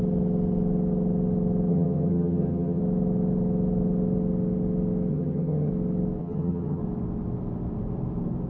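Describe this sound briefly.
Car engine and tyre noise heard from inside the cabin at highway speed.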